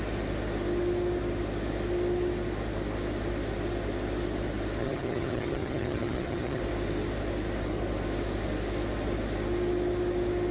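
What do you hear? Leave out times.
Bobcat skid-steer loader's engine running steadily, heard close from the operator's cab.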